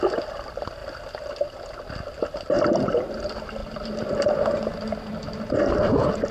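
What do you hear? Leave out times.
Muffled underwater water noise picked up by a submerged camera.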